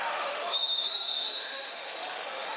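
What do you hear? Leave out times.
Basketball game sounds in a large, echoing gym: a ball dribbling on the hardwood floor amid shouting and chatter from players and people along the sidelines.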